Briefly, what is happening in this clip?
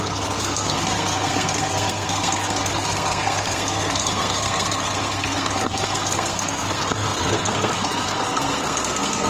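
Aquarium pump and aeration running: steady splashing, bubbling water over a low, even motor hum.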